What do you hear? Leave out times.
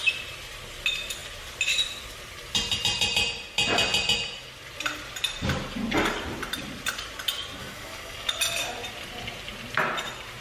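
Chopped onions frying in oil in a stainless steel pot.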